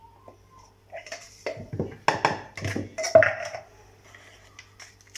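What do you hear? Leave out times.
Crisp square biscuits being snapped by hand and dropped into a plastic chopper bowl.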